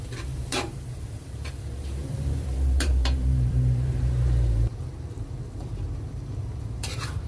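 A spatula scrapes and stirs corned beef in a metal wok with a faint sizzle, giving a few sharp scrapes. A loud low rumble swells about two seconds in and cuts off suddenly near the middle.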